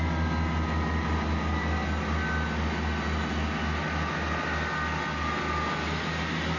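British Rail Class 158 diesel multiple unit pulling away from a station: its underfloor diesel engines run under power with a loud, steady low drone that pulses, and fainter higher tones above it.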